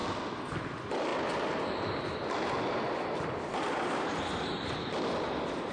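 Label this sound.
tennis ball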